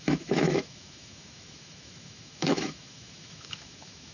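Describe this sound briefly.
Plastic CD jewel case being slid and picked up off a table and turned in the hands.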